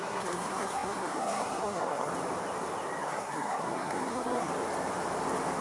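Bees buzzing as they forage on lavender flowers: a steady low hum. One buzz stands out for about a second, around four seconds in.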